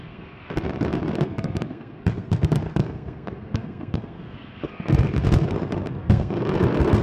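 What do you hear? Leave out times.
Aerial fireworks display.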